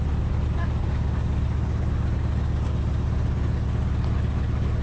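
Float plane's engine and propeller droning steadily, heard from inside the cabin.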